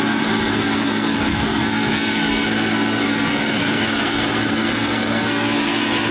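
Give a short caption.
Diesel engine of a loaded Scania logging truck running steadily as the truck drives on a dirt road, slowly growing louder as it approaches.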